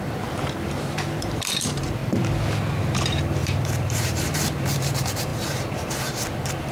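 Hands handling and rubbing small phone parts on a workbench, with a few sharp clicks, one about one and a half seconds in and another near the end, over a faint low hum.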